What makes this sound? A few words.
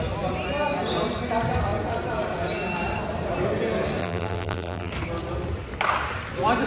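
basketball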